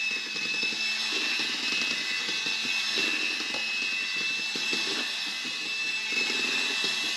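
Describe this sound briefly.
Electric hand mixer running steadily with a high whine as its wire beaters whisk batter in a stainless steel bowl, with scraping and a few light knocks where the beaters touch the bowl.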